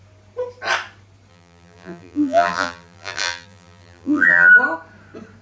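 African grey parrot vocalizing in its cage: four short calls and mimicked sounds, the last about four and a half seconds in ending in a whistle that drops in pitch and then holds.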